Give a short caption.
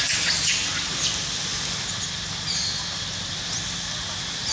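Outdoor ambience.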